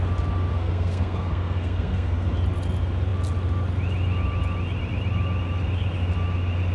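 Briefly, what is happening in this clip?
Heavy truck engine running with a steady low rumble.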